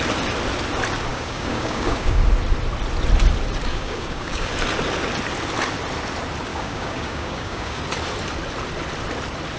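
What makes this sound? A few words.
waves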